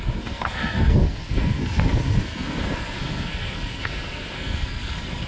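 Wind buffeting an action-camera microphone while skiing downhill, with the hiss and scrape of skis on packed snow. It surges louder around a second in, and there are a few faint clicks.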